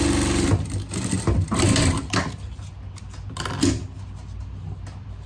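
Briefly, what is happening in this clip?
Industrial lockstitch sewing machine stitching a short seam.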